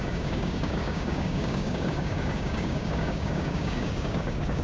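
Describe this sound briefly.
Freight cars of a long mixed train rolling slowly past close by: a steady noise of steel wheels running on the rails.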